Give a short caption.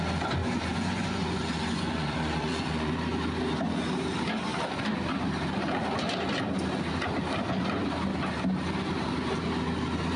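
Hitachi hydraulic excavator's diesel engine running steadily under working load as it swings and dumps a bucket of rock into a dump truck.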